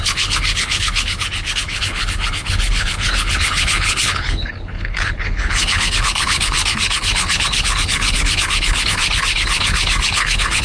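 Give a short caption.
Abrasive pad sanding by hand over the aluminium leg of a Yanmar SD20 saildrive in rapid back-and-forth strokes, with a few short breaks. It is scraping off the old copper antifouling paint down to the primer and bare metal.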